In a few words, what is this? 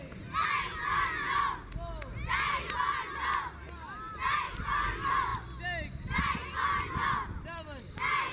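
children shouting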